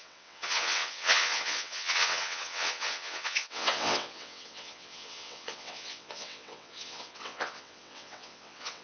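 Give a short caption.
Crumpled paper packing crinkling and rustling as hands dig through a cardboard box.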